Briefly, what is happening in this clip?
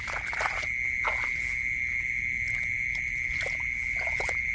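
Steady, high-pitched night chorus of calling animals from a flooded rice field.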